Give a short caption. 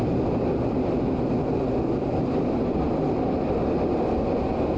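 Tokyu 8500 series subway train heard from inside the car, running loud through a tunnel and slowing into a station: a heavy rumble of wheels and running gear under a traction-motor whine that holds steady.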